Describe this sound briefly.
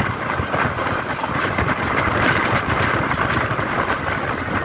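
Passenger train coaches running at speed, heard from a coach window.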